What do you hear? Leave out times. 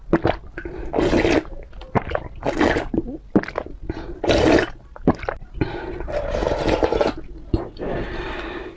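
Close-up eating sounds: slurping and gulping red chili noodle broth straight from a glass bowl, with wet chewing and mouth noises, a quick run of many short sounds and a few longer slurps.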